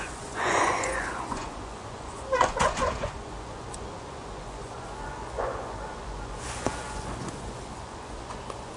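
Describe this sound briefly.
Goat brains frying in oil and onion liquid in a wok on a gas burner: a faint, steady simmer, with a few brief pitched calls in the background.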